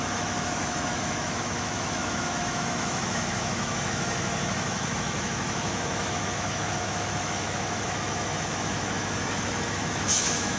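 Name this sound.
diesel engine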